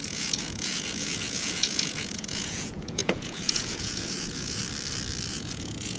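A fishing reel being cranked steadily, bringing a fish up from the bottom, under a constant hiss of wind and water. A single sharp click comes about three seconds in.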